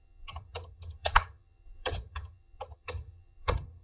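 Computer keyboard typing: a series of separate keystrokes in uneven clusters, each a sharp click with a low thump beneath.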